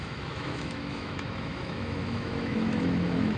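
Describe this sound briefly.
Blowtorch burning steadily on a low flame, heating solder on an alternator rectifier's diode terminal.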